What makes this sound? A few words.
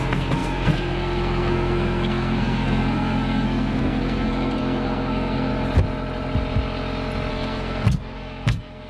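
nail gun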